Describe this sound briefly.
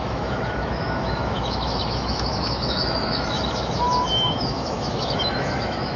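Small birds chirping and calling over a steady background noise.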